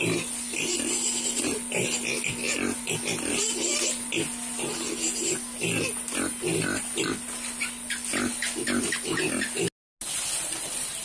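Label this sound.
pig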